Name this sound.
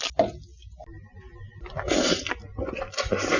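noodle slurping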